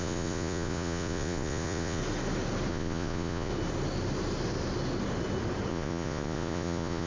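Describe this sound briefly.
Steady, loud industrial machinery noise with a low hum underneath: an overhead crane running as it hoists and carries a steam turbine's upper inner casing.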